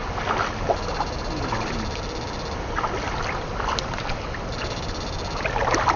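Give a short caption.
Water sloshing and splashing in a shallow rocky stream as someone wades through it with fishing poles in the water.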